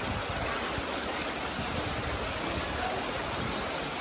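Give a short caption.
Steady rushing of running water, a continuous even wash of noise with no breaks.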